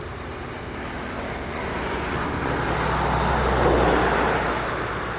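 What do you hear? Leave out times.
A motor vehicle passing by.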